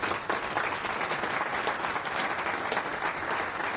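Audience applauding, starting suddenly and holding steady as a dense patter of many hands clapping.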